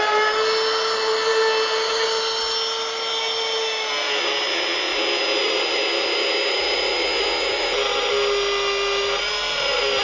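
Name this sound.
trim router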